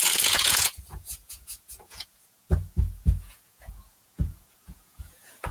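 A tarot deck riffle-shuffled, a dense rapid patter of cards for about a second and a half. Then the cards are handled and set down with scattered soft taps and thumps.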